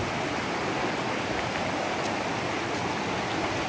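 Shallow, rocky mountain stream rushing over and between boulders: a steady rush of water.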